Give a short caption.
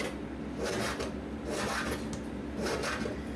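Chef's knife slicing raw pork belly on a bamboo cutting board.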